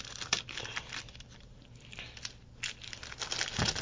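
Plastic card-deck packaging being handled and opened, crinkling and crackling in irregular bursts, with a single louder knock near the end.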